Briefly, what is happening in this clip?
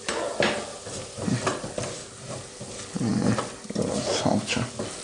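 A spoon stirs and scrapes chopped onion and carrot as they sizzle in oil in a saucepan, with irregular knocks and scrapes against the pan. This is the sautéed base of a lentil soup, with flour stirred in.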